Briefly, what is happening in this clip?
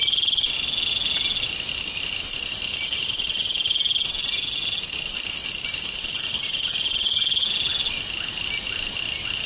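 Night insects chirping.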